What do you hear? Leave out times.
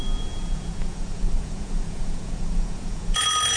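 Telephone ringing.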